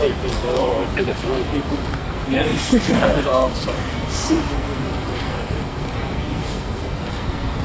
Birdcage Walk, London. - Birdcage Walk, London
Tourists, occasional traffic and joggers. Recorded on a Zoom H2n.